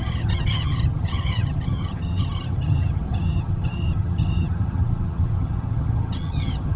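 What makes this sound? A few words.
bird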